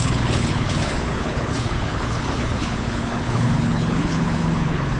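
Street noise with a motor vehicle's engine running steadily close by, a low hum, and a few light knocks and clicks over it.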